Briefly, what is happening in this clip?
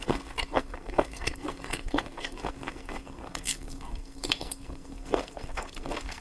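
Close-miked chewing and biting of dipped sea snail meat: a dense run of wet mouth clicks and smacks.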